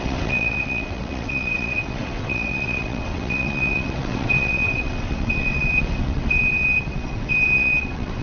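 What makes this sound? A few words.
reversing alarm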